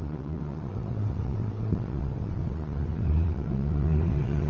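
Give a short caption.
Steady low background rumble, like a running engine, with no sharp events.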